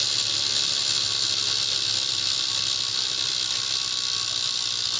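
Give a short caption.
BMX rear hub freewheeling as the wheel spins, its ratchet clicking.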